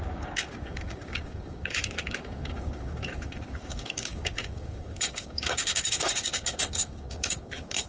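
Small metal items being handled: scattered light clicks, then a quick run of jingling metallic clinks from about five to eight seconds in.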